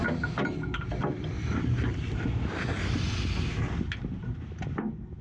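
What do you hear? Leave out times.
Irregular knocks, clicks and scraping from hands working on the belt-drive blower's pulley and belt inside a sheet-metal air-handler cabinet.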